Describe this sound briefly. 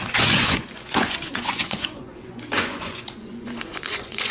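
A foil-wrapped 2023 Upper Deck Marvel Studios Loki trading-card pack being torn open by hand, its wrapper crinkling in repeated rustles.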